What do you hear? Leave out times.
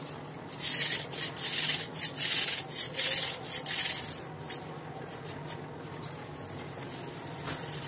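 Dry, dusty cement pieces being rubbed, crumbled and snapped, sped up to double speed. The sound comes as scratchy, hissing rubs in several swells.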